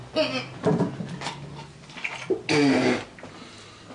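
Two short bursts of laughter and vocal sounds, the louder one near the end, with a few light clicks and knocks between them.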